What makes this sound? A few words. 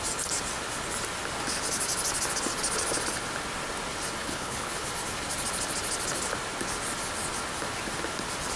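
stylus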